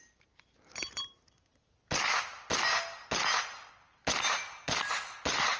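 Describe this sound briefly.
Wilson Combat AR9-G 9mm carbine firing semi-automatically.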